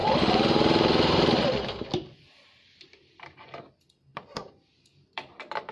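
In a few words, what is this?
sewing machine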